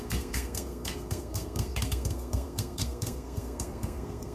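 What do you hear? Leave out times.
Hands patting and pressing soft porotta dough thin on a countertop.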